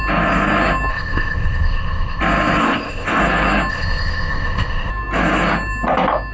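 Telephone ringing with the British double-ring cadence: two short rings, then a pause of about a second and a half, three times over. The last pair is cut short as the call is answered.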